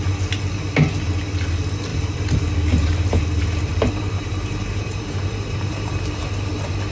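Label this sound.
frying pan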